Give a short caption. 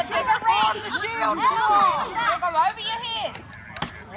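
Children shouting and calling out across an open field.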